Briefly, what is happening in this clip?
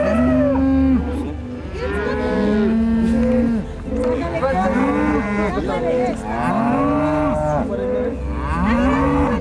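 A herd of cows and calves mooing, with several animals calling one after another and overlapping.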